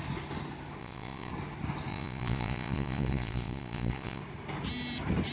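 Concrete mixer trucks' diesel engines running steadily while unloading concrete. Near the end a truck gives two loud short beeps, about half a second each.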